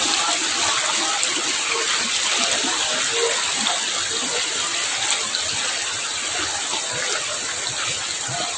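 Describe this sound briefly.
A small, fast-flowing, stone-lined stream running over rocks: a steady rush of water.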